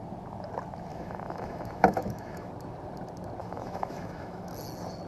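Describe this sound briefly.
Steady low noise of water and wind around a kayak on open water.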